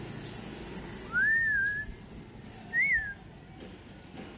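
Whistling, in clean single-tone notes: the falling end of a note at the very start, a rising then held note about a second in, and a short up-and-down note about three seconds in.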